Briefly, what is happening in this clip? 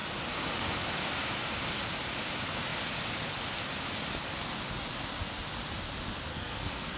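Cantabrian Sea waves breaking on rocks.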